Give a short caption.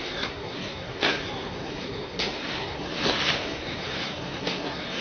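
Paper being handled, torn and pressed down.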